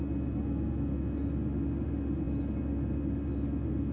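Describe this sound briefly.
Airbus A320 turbofan engines at climb thrust heard from inside the passenger cabin: a loud, steady drone with a constant hum.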